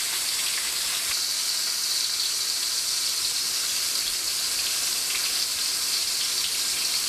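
Butter and olive oil sizzling around basa fish fillets shallow-frying in a pan: a steady hiss with faint crackles.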